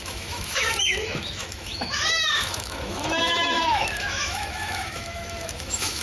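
Piglet squealing while it is restrained: about four short cries that arch up and down in pitch, the longest about three seconds in.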